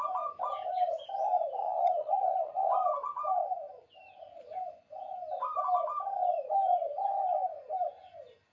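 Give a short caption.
Several spotted doves cooing together, their calls overlapping almost without a break.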